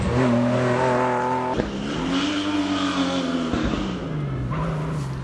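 Car engine being driven hard: its pitch rises and falls several times as the revs change, with a sudden jump in revs and loudness near the end.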